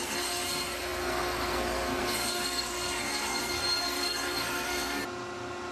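Table saw cutting a blade-width slot along a thin wooden trim strip. The cutting noise stops sharply about four and a half seconds in, and the saw keeps running with a steady hum.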